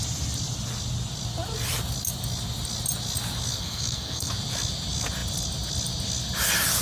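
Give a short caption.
Steady high-pitched chorus of insects buzzing outdoors, over a steady low hum.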